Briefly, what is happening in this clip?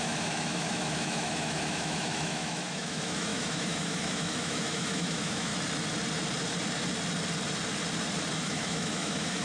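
Pilatus PC-21 trainers' PT6A turboprop engines idling with their propellers turning: a loud, steady running sound from several aircraft at once.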